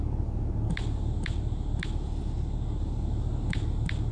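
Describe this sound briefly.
Key taps on a phone's on-screen keyboard while a password is typed.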